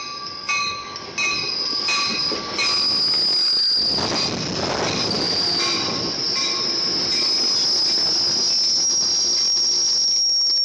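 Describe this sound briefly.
Sounder commuter train pulling into a station platform and slowing to a stop, with a loud, high, steady metal squeal from its wheels and brakes.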